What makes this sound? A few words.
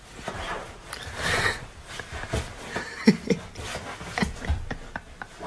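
cat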